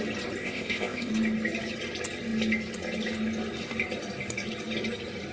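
Water running steadily with a splashing rush, like a tap, and a few small clicks and knocks over it.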